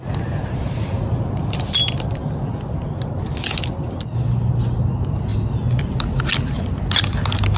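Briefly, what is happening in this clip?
Metal climbing hardware clinking and clacking.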